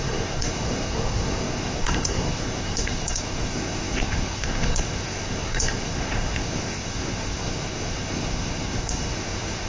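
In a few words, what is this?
computer keyboard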